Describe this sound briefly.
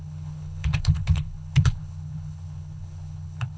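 Computer keyboard keys being tapped in scattered clusters of short clicks, over a steady low hum.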